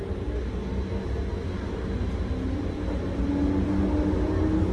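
Taipei Metro Wenhu line rubber-tyred train running, heard from inside the front of the car: a steady low rumble, with a motor whine rising in pitch from about halfway through as the train picks up speed.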